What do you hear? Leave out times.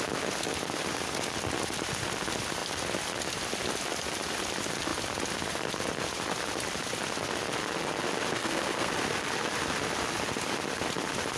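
Heavy rain falling steadily on open water and trees, a dense, even patter.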